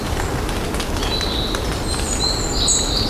Soundscapes > Nature
Forest. Birds. Rain. Light rain
Birds, Forest, Rain